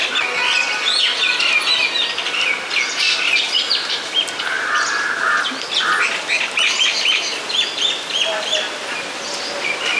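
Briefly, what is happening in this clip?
Several birds chirping and trilling, their quick calls overlapping without a break.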